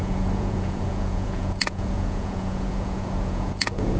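Two sharp computer mouse clicks about two seconds apart, over a steady low electrical hum.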